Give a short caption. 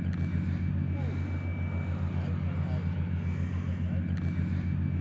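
BM-30 Smerch 300 mm multiple rocket launchers firing rockets one after another.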